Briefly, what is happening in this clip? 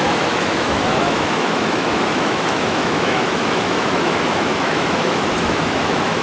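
Whitewater rapids on the Deschutes River rushing steadily.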